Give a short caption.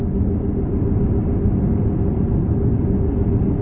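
Steady road and tyre noise of a Tesla electric car driving at speed, a low, even rumble with no engine note.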